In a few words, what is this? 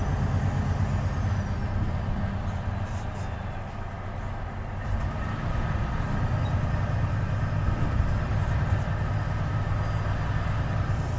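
truck engine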